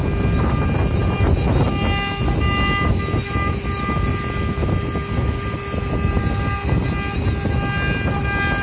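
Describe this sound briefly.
Water-cooled spindle of a CNC router running with a steady whine of several tones while carving a board.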